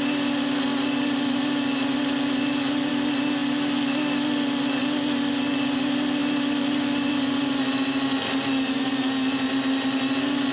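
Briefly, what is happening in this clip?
Quadcopter drone's motors and propellers humming at a steady pitch, picked up by the drone's own onboard camera as it comes down low over the beach.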